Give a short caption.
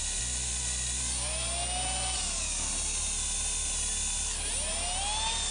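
A 12-volt cordless drill runs steadily, boring a small pilot hole through sheet metal, with a high motor whine. The bit squeals on the metal, its pitch swooping up and down several times as it cuts.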